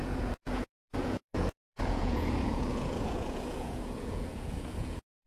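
Road traffic noise from a car going by on the street, loudest from about two seconds in and slowly fading. The sound drops out to silence several times in the first two seconds and again near the end.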